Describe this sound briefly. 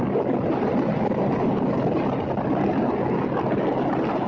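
Cessna 210's six-cylinder piston engine and propeller droning steadily in flight, under heavy wind rush over the wingtip-mounted microphone.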